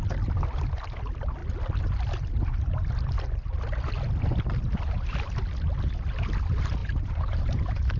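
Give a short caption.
Kayak paddle strokes dipping and splashing in the water, over a steady low rumble of wind on the microphone.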